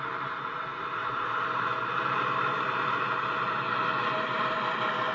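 Class 70 diesel locomotive engine sound (GE PowerHaul V16) from a Coastal DCC sound decoder, played through the model's small EM1 speaker. The engine sound steps up and gets louder about one and a half seconds in as the locomotive moves off.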